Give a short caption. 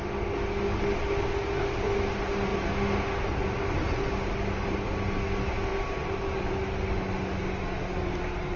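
Seibu 2000 series electric train running, heard from inside the car: a steady rumble of wheels on rail with a constant motor hum.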